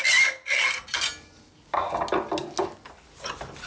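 Quick back-and-forth strokes of a hand tool rasping on a piece of wood, about three a second, that stop a little over a second in. They are followed by wooden clattering and knocks as the workpiece is handled on the workbench, with one sharp knock at the end.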